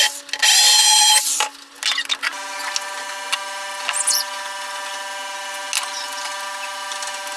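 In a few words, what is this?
power drill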